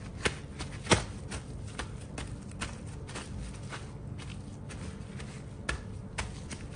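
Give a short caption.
Plastic cling wrap crinkling and crackling under hands that press and smooth a flat block of cookie dough on a bamboo board.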